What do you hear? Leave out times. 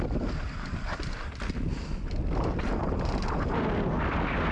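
Wind buffeting the microphone of a mountain bike rider's action camera on a fast dirt-trail descent, mixed with tyre noise and scattered rattles and knocks from the bike over the rough ground.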